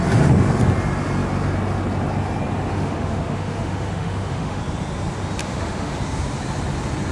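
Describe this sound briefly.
Twin jet engines of a Monarch airliner spooling up for takeoff.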